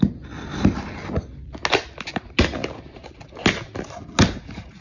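A knife slitting the tape and edge of a cardboard shipping box, with handling rustle and about six sharp snaps and taps spread through it.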